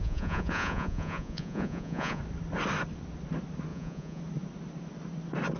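A person breathing close to the microphone, a few short breaths about a second apart, with a brief cluster of small clicks near the end.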